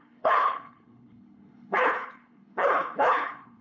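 Dog barking: four barks spread over a few seconds, the last two in quick succession.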